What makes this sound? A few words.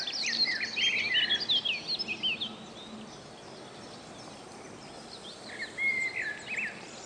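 songbird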